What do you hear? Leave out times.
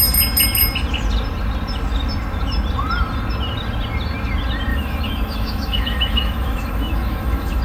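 Birds chirping over a steady low rumble.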